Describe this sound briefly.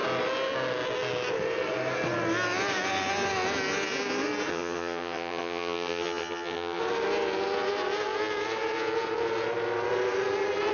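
A pack of micro mini sprint cars racing, several small engines running at once and overlapping, each rising and falling in pitch as the cars accelerate and back off around the track.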